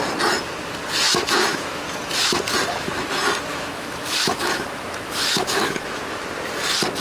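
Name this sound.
knife chopping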